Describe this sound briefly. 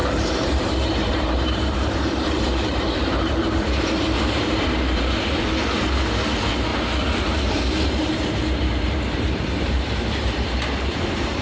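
Long container freight train rolling past: a steady low rumble of the wagons, with their wheels clattering over the rail joints.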